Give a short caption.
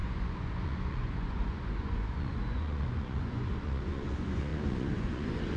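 Steady rumble of road traffic beyond the park.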